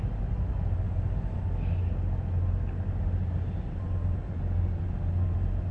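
Steady low outdoor rumble with no clear single source, and a couple of faint, brief high chirps near the start and about two seconds in.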